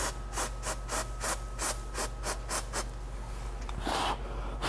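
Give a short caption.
Aerosol freeze spray hissing onto a laptop logic board.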